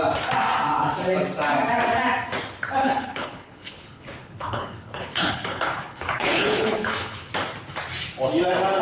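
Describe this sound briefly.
A table tennis ball clicking back and forth off paddles and the table in quick rallies, with voices talking between points.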